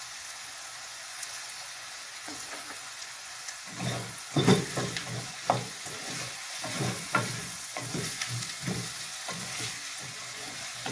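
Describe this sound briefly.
Diced onions sizzling steadily in hot oil in a frying pan, softening in the first stage of a filling.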